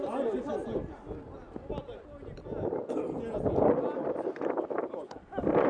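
Voices shouting and calling out across an outdoor football pitch, several overlapping, loudest about three to five seconds in.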